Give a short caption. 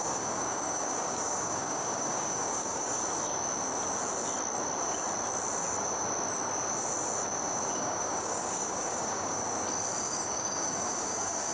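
Chorus of insects trilling in steady high tones.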